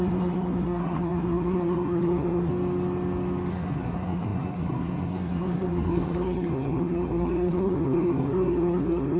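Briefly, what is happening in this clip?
Corley circle sawmill running steadily, its power unit and spinning circular blade making a constant drone at an unchanging pitch.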